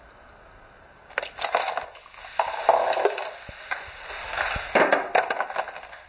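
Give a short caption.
A Rube Goldberg chain-reaction machine of household objects running: irregular knocks, clicks and clatter as small parts fall and strike each other and the tabletop.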